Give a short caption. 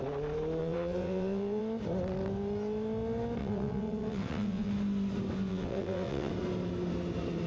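Kawasaki ZX-6R's 636 cc inline-four engine under way, accelerating and easing off.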